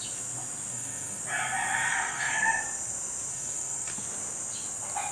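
A rooster crowing twice: one crow of about a second and a half, about one and a half seconds in, and a second crow starting near the end.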